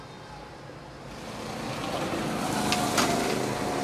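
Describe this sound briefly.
Small go-kart engine running and growing steadily louder as it comes closer, with a few sharp clicks.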